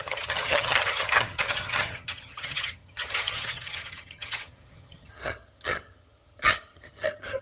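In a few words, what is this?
sobbing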